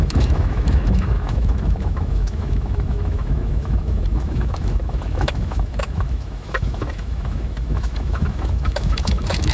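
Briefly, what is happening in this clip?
Subaru rolling over a rough grass-and-gravel track, heard from inside the cabin.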